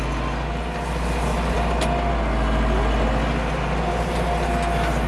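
Landini Blizzard 65's Perkins 4.0-litre four-cylinder diesel running steadily, heard from inside the tractor's cab, with a single sharp click a little over one and a half seconds in.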